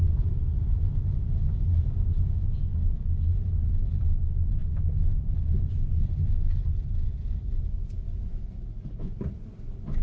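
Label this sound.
car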